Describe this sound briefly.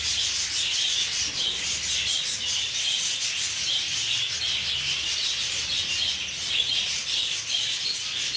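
A small group of budgerigars chattering and warbling in a dense, scratchy stream.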